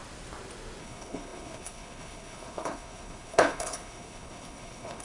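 A few scattered, faint clicks of a socket and extension being worked on a motorcycle's clip-on clamp bolt, the loudest a little before three and a half seconds in.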